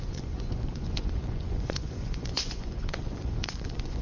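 Campfire crackling: a low, steady rumble with irregular sharp pops scattered through it.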